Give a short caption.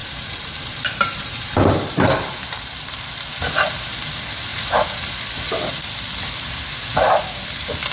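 Egg and vegetables sizzling steadily in a wok as cooked rice is tipped in and stirred through with a spatula.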